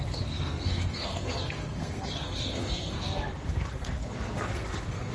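A wet dog being scrubbed and rinsed by hand, with small splashes and wet rubbing, over a steady low rumble. Birds chirp in the background, a run of short high chirps a second or so in that lasts a few seconds.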